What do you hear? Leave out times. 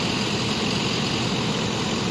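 Engine idling steadily, an even low running sound with no change in speed.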